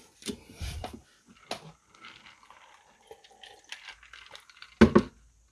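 Trading cards being handled on a wooden desk: soft sliding, tapping and rustling as a card is laid down and the next picked up, with one louder short thump about four and a half seconds in.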